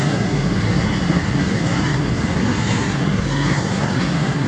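A motorboat's engine runs steadily at a constant speed, with water rushing along the hull and wind on the microphone.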